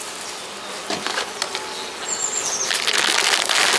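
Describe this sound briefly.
Honeybees buzzing around an opened hive.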